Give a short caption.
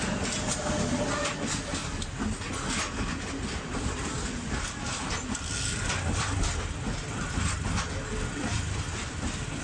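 Diesel express train passing close at speed: a loud, steady rumble of carriages with sharp wheel clacks over the rail joints.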